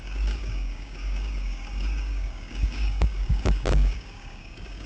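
KTM dirt bike running on the throttle along a rough offroad track, heard through a bike-mounted camera with heavy wind rumble on the microphone and a few sharp knocks about three to four seconds in. The rumble drops off shortly after the knocks as the bike slows.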